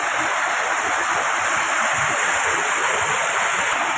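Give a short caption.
Small rocky stream running, a steady rush of water spilling over stones.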